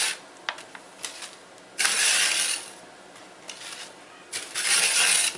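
Metal scraper dragged across a stainless steel freeze-dryer tray, breaking up and scraping loose dry, flaky freeze-dried milk: three scrapes of half a second to a second each, with a few light clicks between them.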